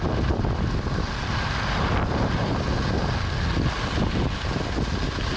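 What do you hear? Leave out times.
Wind rushing over the microphone with the hiss of skis sliding over snow during a downhill ski run.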